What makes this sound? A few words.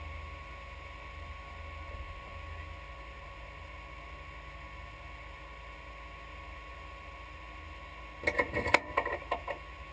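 race car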